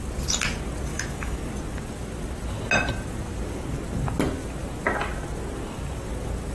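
About five short plastic clicks and taps of makeup tubes and caps being handled, over near silence. One of them rings briefly.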